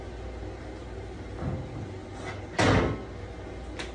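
A single sharp knock about three quarters of the way through, with a softer bump about a second before it, over a faint steady low hum.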